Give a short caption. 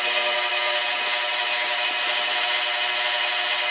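Milling machine spindle running as an end mill cuts a pocket in aluminium bar, a steady whine over a hiss of cutting.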